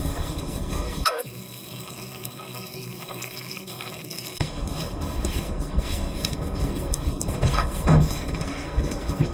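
Gloved hands working a crumbly ground-chickpea falafel mixture in a stainless steel bowl: soft, uneven rustling and squishing, with two sharp knocks, the louder about seven and a half seconds in.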